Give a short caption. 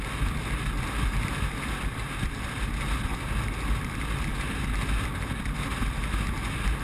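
Steady wind rush on a jockey's helmet-camera microphone as a racehorse gallops at workout speed on a dirt track. Two sharp clicks come late on.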